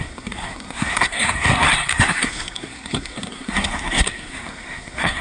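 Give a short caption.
Water sloshing and splashing around a kayak close to the microphone, with irregular knocks and bumps against the hull and camera.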